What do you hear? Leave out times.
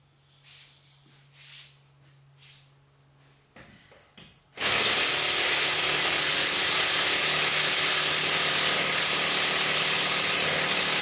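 An electric motor and hydraulic pump running steadily with a constant whine, as on a car lift raising the vehicle.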